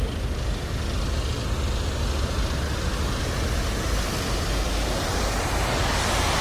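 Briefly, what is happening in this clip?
Steady low drone of the ferry's machinery heard on the open deck.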